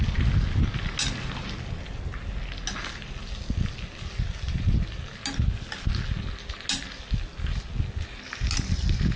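A metal spoon stirring pork, sliced onions and green chillies in a pan, scraping through the food with five sharp clinks of the spoon against the pan.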